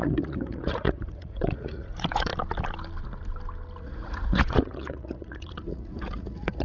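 Seawater splashing and gurgling as the microphone plunges through the sea surface. A loud burst of splashing comes at the start, then irregular gurgles and splashes follow, with a strong one about four and a half seconds in.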